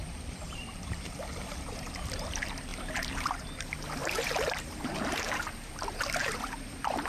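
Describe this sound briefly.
Water splashing as a man wades in a shallow river working a cast net.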